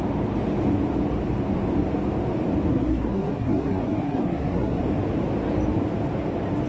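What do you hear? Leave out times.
MTR M-Train electric multiple unit running through a tunnel, heard from inside the carriage: a loud, steady running noise with a low hum, unchanging throughout.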